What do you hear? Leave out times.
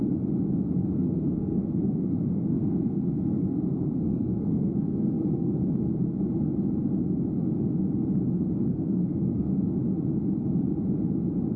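Steady cabin noise inside a Garuda Indonesia Boeing 737-800 climbing after takeoff: an even, low rumble of the jet engines and airflow that does not change.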